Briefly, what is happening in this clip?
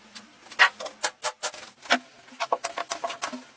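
Irregular sharp clicks and taps from hands working webbing straps on a wooden chair frame.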